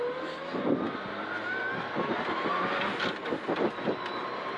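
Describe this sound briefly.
A Prodrive Subaru Impreza N11 rally car's turbocharged 2.0-litre flat-four boxer engine is heard from inside the cabin, accelerating hard on a gravel straight.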